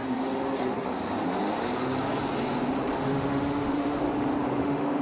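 Two diesel semi trucks accelerating hard side by side in a drag race, engines at full power, with a high whine rising in pitch over the first few seconds.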